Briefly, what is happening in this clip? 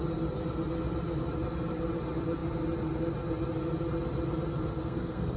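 Hydraulic press's pump motor running steadily: a low hum with a steady whine held on two tones.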